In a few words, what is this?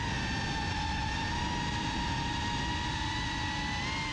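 drone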